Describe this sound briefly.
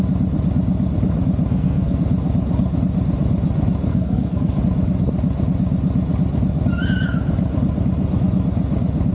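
Vehicle engine running steadily with an even low hum.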